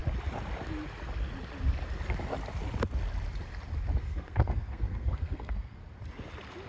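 Wind rumbling on the microphone, with shallow seawater sloshing and splashing around bare feet wading through it.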